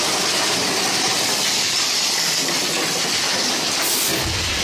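Mine-train roller coaster running along its track: a steady clatter and rattle of the cars, with a brief hiss about three and a half seconds in and a deep rumble starting just after it, near the end.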